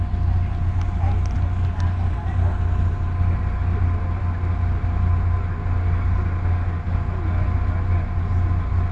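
MAN SL200 bus's diesel engine idling at a steady, even speed, heard from inside the bus: a low drone with a faint steady whine above it.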